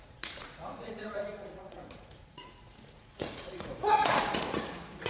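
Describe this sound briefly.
Badminton rackets striking shuttlecocks and players' shoes thumping on the court floor, many separate sharp hits and thuds through the whole stretch, with voices calling around a large indoor hall.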